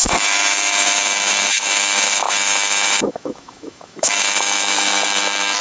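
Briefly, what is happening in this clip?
AC TIG welding arc on aluminum from an Arccaptain TIG200P set to 100 Hz AC, giving a steady electric buzz.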